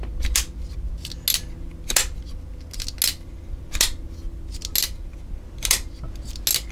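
Demko AD20.5 folding knife, in new raw aluminum scales, being opened and closed by hand: about eight sharp metallic clacks, roughly one a second, as the blade snaps open and shut and the lock engages.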